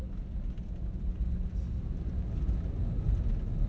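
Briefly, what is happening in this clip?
Jet airliner cabin noise on final approach, a steady rumble.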